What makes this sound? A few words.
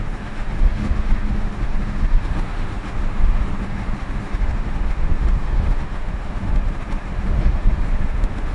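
wind noise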